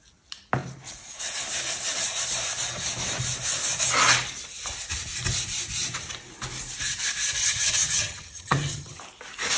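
Sponge and gloved hands rubbing wood oil into a bare wooden board: a continuous scratchy rubbing that starts about half a second in, swells louder a few times and breaks off briefly near the end.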